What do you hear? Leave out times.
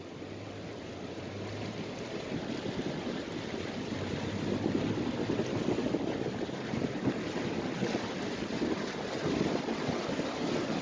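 Swollen, flooding river rushing past in a steady loud roar of water.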